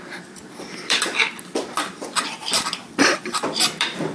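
Knife and fork scraping and clinking against a plate while a pancake is cut up. After about a second of quiet comes a string of short, sharp clicks and scrapes at uneven spacing.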